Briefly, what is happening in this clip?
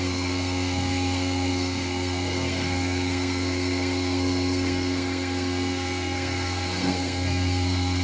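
BF20 CNC milling machine, driven by a 1 hp three-phase motor through a toothed belt and pulleys, milling an aluminium plate with an end mill. It makes a loud, steady hum and whine with cutting noise.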